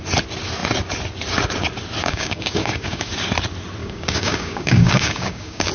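Topps trading cards being flicked through by hand: faint slides and clicks of card stock, with one louder tap about four and a half seconds in.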